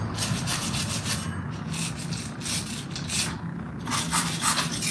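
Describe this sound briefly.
A stiff hand brush scrubbing a chainsaw part clean, giving rapid scratchy strokes in three runs with short pauses between.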